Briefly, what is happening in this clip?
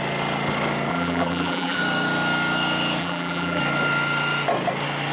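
Engine-driven hydraulic log splitter running steadily.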